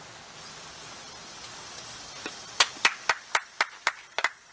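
A quick run of about eight sharp smacks, roughly four a second, over steady outdoor background noise.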